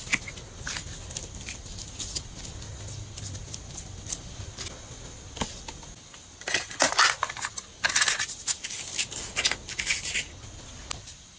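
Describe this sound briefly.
Hands working glossy slime, pulling and squishing it with sticky crackling and popping.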